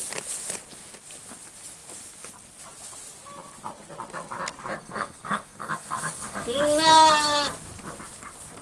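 A Cameroon sheep bleats once near the end, a wavering call of about a second. Before it come the crunching and rustling of sheep feeding on hay.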